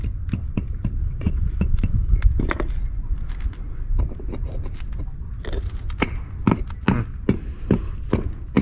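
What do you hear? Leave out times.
Concrete pavers being knocked and shifted into place with a rubber mallet and by hand: scattered knocks and clinks.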